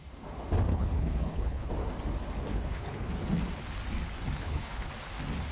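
A thunderclap about a second in, its low rumble rolling on over steady rain.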